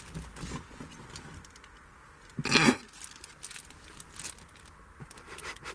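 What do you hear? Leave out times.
A clear plastic bag holding a car-stereo wiring harness being handled and crinkled: small scratches and rustles.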